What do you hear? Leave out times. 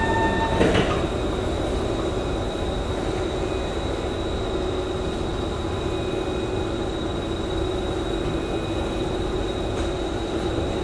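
Singapore MRT train heard from inside the carriage.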